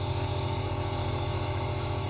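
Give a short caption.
Compressor nebulizer running: a steady motor hum with many fixed tones under the hiss of mist through the medication cup and face mask.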